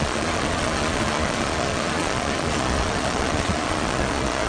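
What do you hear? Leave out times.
Water pouring over a low concrete weir in a canal, a steady rushing.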